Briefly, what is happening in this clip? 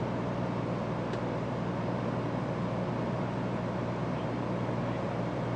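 An engine running steadily at idle: a loud, even, unchanging drone.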